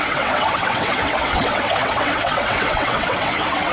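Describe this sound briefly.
Stream water trickling steadily.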